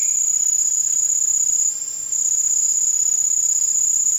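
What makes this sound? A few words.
insects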